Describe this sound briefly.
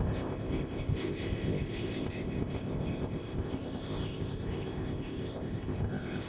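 Steady road noise of a moving vehicle, heard from on board.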